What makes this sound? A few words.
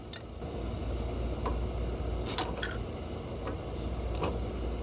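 metal parts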